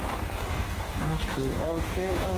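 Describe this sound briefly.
Low steady rumble of a moving vehicle with wind on the microphone.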